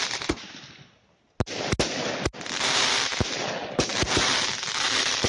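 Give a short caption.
Category F2 consumer fireworks batteries firing.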